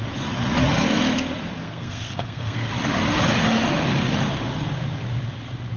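Motor vehicles passing by, their engine and road noise swelling and fading twice: once about half a second in and again around three seconds in.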